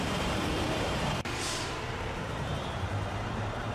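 Busy street traffic noise with vehicle engines running as a low steady rumble. Sound cuts about one and a half seconds in to a similar street scene, and a short hiss follows.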